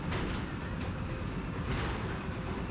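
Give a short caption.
Hydraulic excavator working on a house demolition: its diesel engine rumbles steadily.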